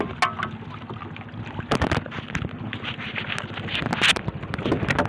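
Small fishing boat's steady low rumble with wind on the microphone, and a few sharp knocks about one and a half seconds in and again past the middle as a fishing net is handled over the side.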